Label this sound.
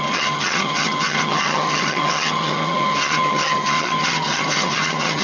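brush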